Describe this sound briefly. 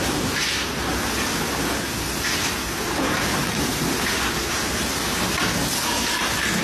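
Long metal spatulas scrape and clatter against giant frying woks as kerupuk crackers are stirred and tossed in hot oil. The strokes come irregularly, over a steady sizzle of frying.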